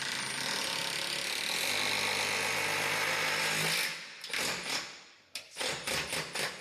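Cordless impact driver driving a screw through a steel unistrut channel into the wall. It runs continuously with a rapid hammering rattle for about four seconds, then fires a series of short bursts as the screw is seated.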